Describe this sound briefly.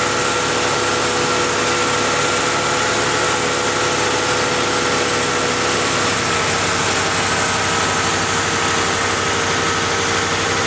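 Ford 5.0 (302) V8 running at a raised idle during the EEC-IV cylinder balance test, with its fuel injectors cut one at a time. The exhaust note is uneven with one cylinder dead, what a misfire sounds like. The note shifts slightly a few times as the test moves from one injector to the next.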